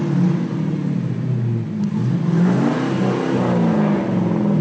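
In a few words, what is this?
truck engine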